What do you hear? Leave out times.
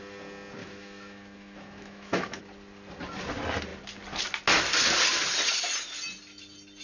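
Sunbed UV tubes being shot apart with an airsoft gun: scattered sharp ticks.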